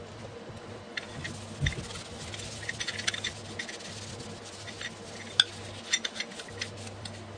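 A paper towel wiping over a bare metal telephone bell gong, cleaning it with cellulose thinners. Scattered rubbing scrapes and small clicks come as the gong is handled, with a dull knock near two seconds and a sharper tap a little past halfway.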